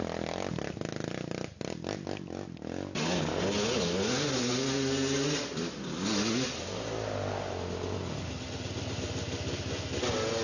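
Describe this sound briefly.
Off-road engine revving hard on a steep dirt hill climb, its pitch rising and falling in repeated surges.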